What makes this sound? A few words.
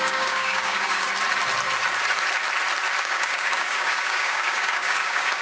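audience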